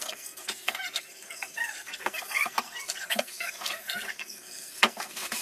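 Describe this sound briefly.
Many short, high, squeaky cries of a young animal, rising and falling in pitch, with sharp knocks and clicks among them.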